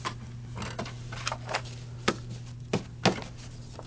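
Light clicks and taps of the printer's plastic paper input tray and a paper stack being handled while paper is loaded. A few sharper clicks come about halfway through, over a faint steady hum.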